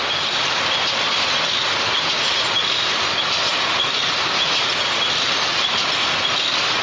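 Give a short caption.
Power looms weaving plastic mats, running with a loud, steady mechanical clatter.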